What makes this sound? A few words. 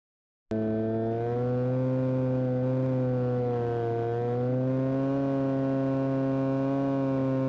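drone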